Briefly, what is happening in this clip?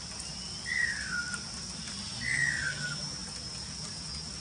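Greater racket-tailed drongo calling.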